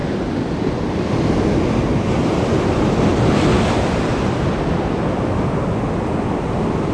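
Sea surf breaking and washing over a rocky reef, with wind buffeting the microphone. The surf swells to its loudest about halfway through, as a wave breaks close by.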